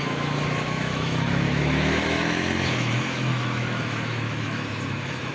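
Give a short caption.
Engine of a passing motor vehicle.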